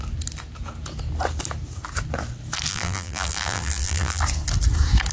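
Clear plastic shrink wrap being picked at and peeled off a box by hand, crinkling and crackling irregularly, sparse at first and much busier from about halfway through.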